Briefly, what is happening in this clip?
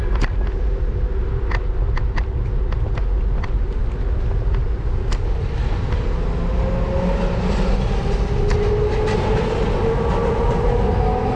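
Wind rushing over an action camera's microphone on a moving bicycle, with a steady low hum underneath.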